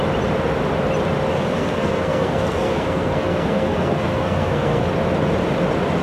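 Steady low machinery drone with a constant hum tone, unchanging throughout, with a few faint high chirps right at the start.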